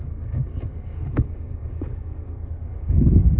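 Steady low hum of the Kia Seltos's 1.5 CRDi turbo-diesel idling, heard inside the cabin, with a few light clicks from the manual gear lever being handled. Near the end comes a short, louder low rumble as the phone is moved.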